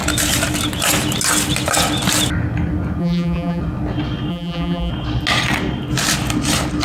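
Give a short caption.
Metal fork stirring and scraping inside a stainless steel bowl, clinking against the metal sides as jackfruit pieces are tossed with sugar and grated coconut. It comes in runs of rapid clinks separated by short pauses.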